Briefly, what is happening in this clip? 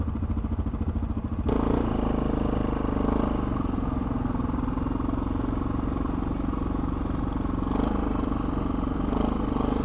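Yamaha Grizzly 700 ATV's single-cylinder four-stroke engine running under way, its note rising and falling with the throttle.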